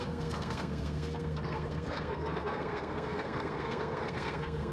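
Excavator running: a steady engine drone under rapid metallic clattering and rattling.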